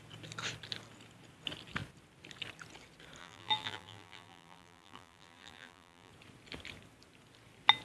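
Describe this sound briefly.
Close-miked eating of mie goreng instant fried noodles.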